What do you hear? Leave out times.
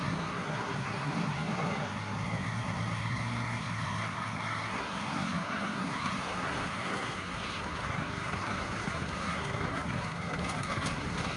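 Kubota DC70 rice combine harvester running under load while cutting, its diesel engine and threshing machinery a steady drone.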